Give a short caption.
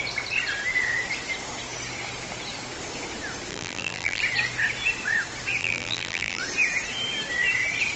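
Small songbirds chirping and calling in quick short notes over a steady outdoor hiss.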